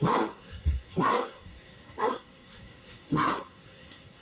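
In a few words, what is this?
vocalization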